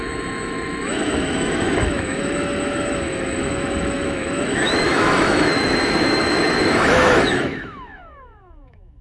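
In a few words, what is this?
ducted fan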